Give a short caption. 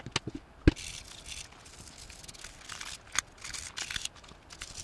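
A toothbrush scrubbing small plastic relay parts wet with isopropyl alcohol to clean off grime, with light clicks as the parts are handled on the bench.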